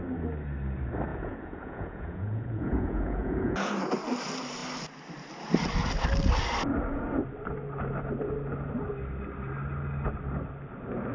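A radio-controlled jet boat running fast on open water, its motor and jet drive whining with a pitch that rises and falls as it speeds and turns, with the hiss of water spray.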